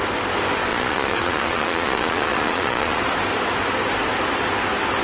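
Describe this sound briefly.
Electric fan running with a steady hiss.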